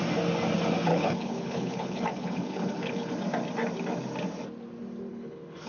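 Hydraulic longline hauler running as a longline is hauled aboard, a steady mechanical whine whose pitch shifts now and then. A hiss of water rides over it and falls away about four and a half seconds in.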